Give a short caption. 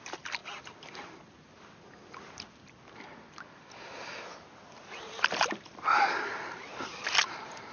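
A fishing reel being wound and the rod worked while playing a hooked fish: faint, irregular clicks and knocks.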